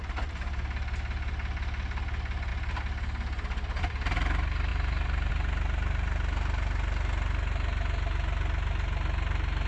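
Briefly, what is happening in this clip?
Hattat 4x4 tractor's diesel engine running steadily under load while the tractor works over a rough obstacle, with a few brief knocks.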